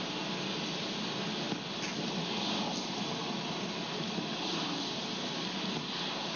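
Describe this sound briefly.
Steady car-interior road noise from a videotape of a drive, played over speakers, with a few faint ticks.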